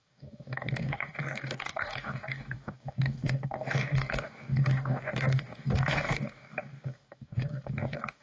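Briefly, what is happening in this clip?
Muffled water sloshing and gurgling around an action camera's waterproof housing as it moves through slushy, ice-strewn lake water.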